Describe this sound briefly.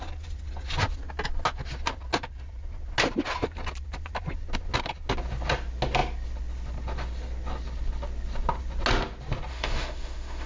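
Snap-fit plastic clips of a Raspberry Pi 400 keyboard case popping open one after another as a thin plexiglass cutting tool pries along the seam between the top and bottom shells: many irregular sharp clicks and cracks over a steady low hum.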